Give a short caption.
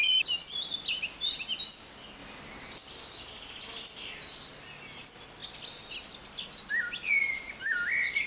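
Several songbirds singing at once, short whistled notes, chirps and trills overlapping throughout.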